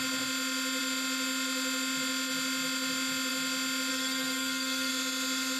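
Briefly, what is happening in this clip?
Spindle motor of a homemade CNC milling machine running free at constant speed, a steady whine. The cutter is spinning clear of the brass workpiece, not yet cutting.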